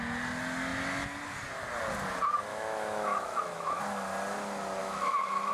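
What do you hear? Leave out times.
Nissan R32 Skyline sedan driven hard in autocross: engine revving up and down through gear changes, with tyres squealing as it slides through the turns. The sound comes in two long stretches with a quieter lull between them.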